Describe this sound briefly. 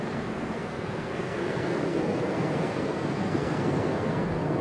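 Boeing 737-700's CFM56-7B turbofan engines at takeoff thrust as the jet lifts off and climbs away: a steady, loud rumble of jet noise.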